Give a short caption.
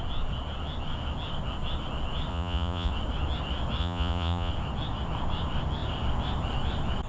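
Night chorus of calling animals: rapid, evenly pulsed high-pitched calls repeating without a break, over a steady high-pitched hiss.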